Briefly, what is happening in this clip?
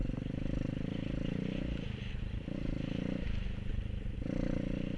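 Dirt bike engine pulling away and riding.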